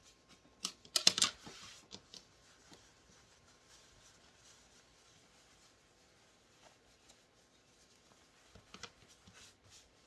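Hands handling and smoothing a turned cloth pad of flannel and polyurethane laminate on a cutting mat. There is a burst of rustling and knocks about a second in, then faint rubbing, and a few soft taps near the end.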